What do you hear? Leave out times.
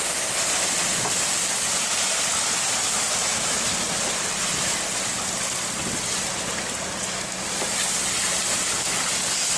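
Wind buffeting the microphone over the rush of sea water and wake along a sailboat's hull under way in rough open sea, a steady noise that swells and eases.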